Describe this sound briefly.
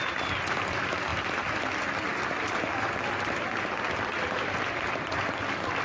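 Audience applauding.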